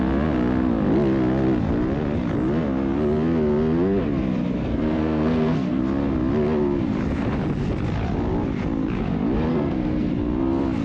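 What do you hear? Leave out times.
Several motocross bikes racing on a dirt track, their engines revving up and dropping back again and again, overlapping with one another.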